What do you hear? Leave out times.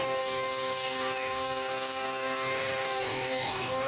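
Benchtop thickness planer running, a steady motor-and-cutterhead whine.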